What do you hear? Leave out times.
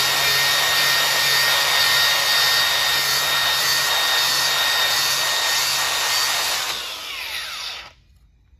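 Cordless angle grinder with a wire wheel brush scrubbing mill-scale residue off a steel plate.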